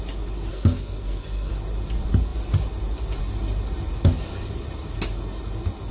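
Light handling sounds of dough being shaped into balls and set down on a kitchen countertop: a few soft taps and two sharp clicks, about a second in and again past four seconds, over a low steady hum.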